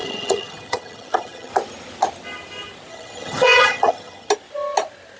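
Sharp knocks about twice a second as a pangas fish is cut up on a boti blade. A vehicle horn blasts briefly about three and a half seconds in.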